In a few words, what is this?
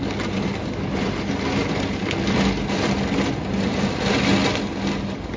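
rain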